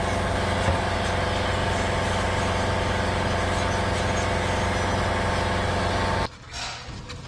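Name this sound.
machine; parts washer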